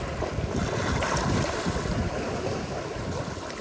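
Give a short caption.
Ocean surf breaking on a beach.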